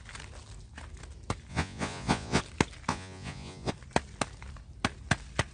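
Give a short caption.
Hands working taro seedlings apart in a pot of wet soil.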